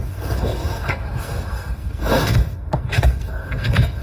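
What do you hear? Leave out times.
Farrier's hoof knife paring a horse's overgrown hoof sole.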